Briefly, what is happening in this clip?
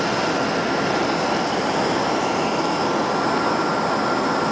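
Steady cabin noise of a Boeing 737-300 in flight: the even rush of its CFM56 jet engines and the airflow over the fuselage, with a faint steady whine held throughout.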